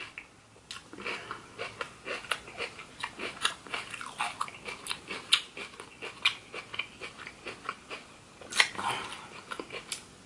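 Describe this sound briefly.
A person biting into and chewing a raw yellow bell pepper: crisp, wet crunching throughout, with a few spells of louder crunching at the bites.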